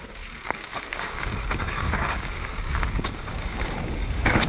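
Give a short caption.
Mountain-bike trail noise: wind rumbling on the microphone, with scattered clicks and rattles from bikes on a dirt trail.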